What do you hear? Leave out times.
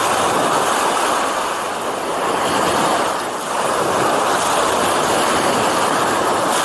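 Small waves breaking and washing up a sandy beach.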